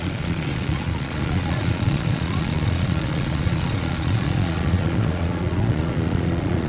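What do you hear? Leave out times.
A slow procession of motorcycles and cars passing close by, their engines running in a continuous drone.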